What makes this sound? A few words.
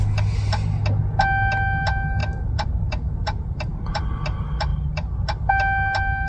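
hazard flasher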